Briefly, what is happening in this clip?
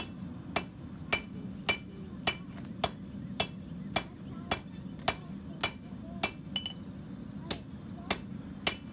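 Hand hammer striking red-hot 1084 high-carbon steel on an anvil, forging out a knife blade.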